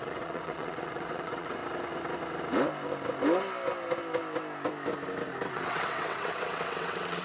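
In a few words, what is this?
snowmobile engine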